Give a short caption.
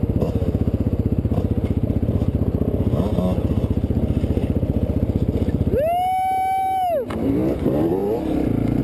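Dirt bike engine running steadily under way, with gravel crunching under the tyres.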